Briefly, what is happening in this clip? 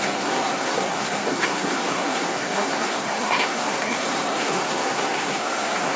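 Steady heavy rain, with scattered single drops ticking sharply on a corrugated zinc roof.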